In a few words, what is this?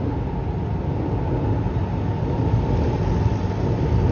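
car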